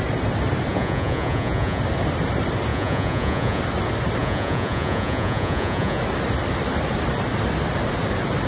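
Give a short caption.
Fast-flowing floodwater rushing steadily through a street, a continuous torrent of water noise.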